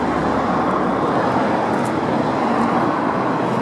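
Steady background noise of distant road traffic, with a couple of faint light ticks about one and a half to two seconds in.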